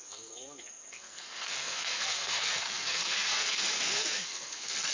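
Rushing, hissing noise of a wild elephant charging through dense brush and throwing up dust. It swells from about one and a half seconds in and is loudest around three to four seconds, with a brief call near four seconds.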